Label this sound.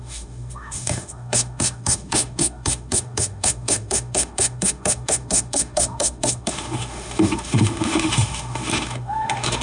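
desk handling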